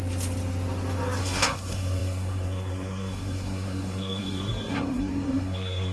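Komatsu PC210 hydraulic excavator's diesel engine heard from inside the cab. It rises sharply at the start, then runs steadily under load as the boom and bucket are worked. Two brief knocks come about one and a half and four and a half seconds in.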